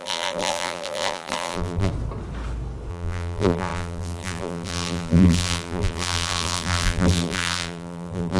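Cordless electric screwdriver whirring in short runs as it drives screws into a washing machine's bottom panel. Then the washing machine is tipped back upright and set down, with several thumps and scraping, the loudest thump about halfway through.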